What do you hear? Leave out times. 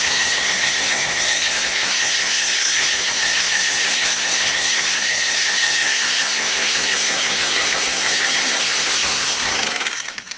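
Makita electric rotary hammer driving a chisel bit into stony gravel ground: loud, steady, rapid hammer blows.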